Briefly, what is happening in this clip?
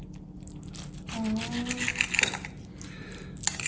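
Fork and spoon scraping and tapping on a ceramic plate as they cut into a baked stuffed bell pepper, a series of short scrapes and clicks over a steady low hum.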